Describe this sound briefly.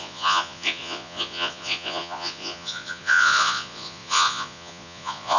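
Close-miked biting and chewing of a corn dog.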